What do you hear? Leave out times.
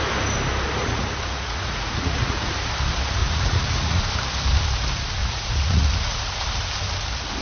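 Steady rain falling on forest leaves, an even hiss.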